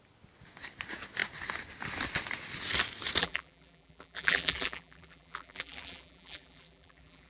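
Crinkling and rustling of a bubble-wrap-lined paper mailer as a CD in a plastic jewel case is worked out of it: a run of crackly handling noise lasting about three seconds, another burst at about four and a half seconds, then a few light clicks.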